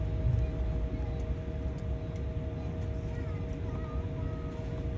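Airliner cabin noise while taxiing: a steady low rumble with a constant two-note hum over it.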